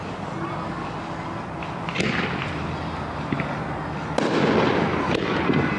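Aerial fireworks bursting overhead: three sharp bangs, the first about two seconds in and the next two about a second apart near the end, each trailing off in an echo, with lighter crackles between.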